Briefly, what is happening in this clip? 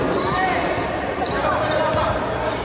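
Basketball bouncing on a hard tiled floor during live play, with players and onlookers calling out throughout; the sound echoes in a large hall.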